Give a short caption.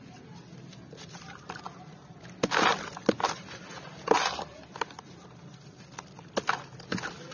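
Gritty dry earth chunks crushed and crumbled by hand, with crumbs and grit falling into wet mud in a plastic tub.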